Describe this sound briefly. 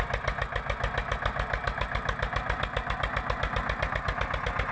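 Eicher 242 tractor's diesel engine running steadily under load while pulling a 16-disc harrow, its exhaust beating in an even, regular rhythm.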